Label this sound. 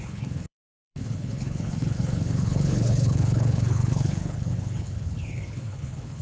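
motor vehicle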